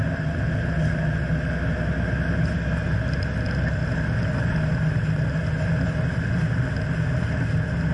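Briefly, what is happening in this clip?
Steady road and running noise of a Jeep Wrangler JKU Rubicon driving on pavement, heard up close from under the vehicle by the front axle.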